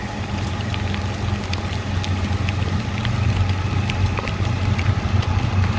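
Steady low rumble of approaching diesel freight locomotives, growing slightly louder, with scattered light ticks of raindrops.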